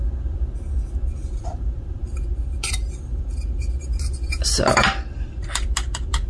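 Small plastic containers handled on a wooden tabletop: a brief rustle and knock about four and a half seconds in as a clear plastic jar is moved and set down, then a quick run of light clicks. A steady low hum lies underneath.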